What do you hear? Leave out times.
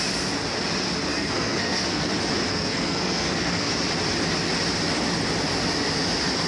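Train running on the track: steady, loud wheel and rail noise with a constant high hiss over it.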